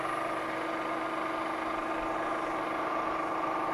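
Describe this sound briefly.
Milling machine spindle, its motor driven through a VFD, running at a steady speed with an even hum while it turns an edge finder for locating the workpiece's corner.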